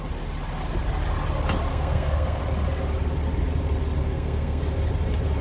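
Freightliner Cascadia truck's diesel engine idling, heard from inside the cab as a steady low rumble that grows louder over the first second or so and then holds. A single brief click sounds a little under two seconds in.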